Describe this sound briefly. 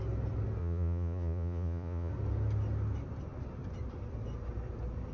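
Heavy diesel machinery at work loading a dump truck: engines running steadily.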